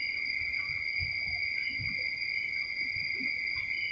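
A steady high-pitched whine in two pitches, unbroken and even, over faint soft low taps.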